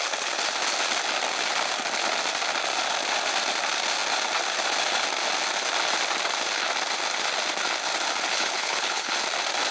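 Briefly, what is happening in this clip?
Fox Fireworks 'Gang of Four' ground fountains burning: a loud, continuous hiss of spraying sparks with dense crackling.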